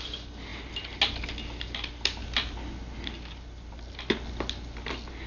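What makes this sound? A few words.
baby toy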